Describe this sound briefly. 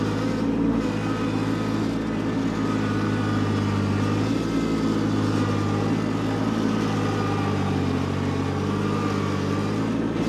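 Kubota B2601 compact tractor's three-cylinder diesel engine running under load as its front loader bucket digs and pries at a tree stump's roots. The engine note shifts a little as the load changes.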